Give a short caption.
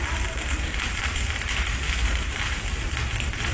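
Sandwich frying on a low flame in a nonstick pan, a steady soft sizzle.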